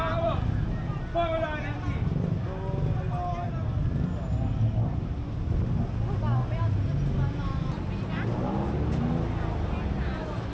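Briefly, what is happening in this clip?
Busy city street: a steady low rumble of road traffic under bursts of people talking close by.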